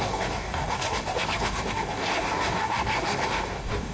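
Fine metal tip of an Art Glitter Glue applicator bottle scratching over a card disc as a line of glue is drawn on, a run of quick scratchy strokes, busiest in the middle.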